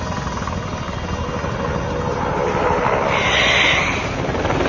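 Helicopter rotor chopping steadily and growing louder as it comes closer, with a short higher hiss about three and a half seconds in.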